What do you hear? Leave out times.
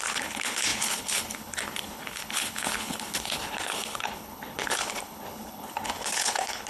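A plastic sauce sachet crinkling and crackling as it is squeezed and worked by hand into a cup ramen.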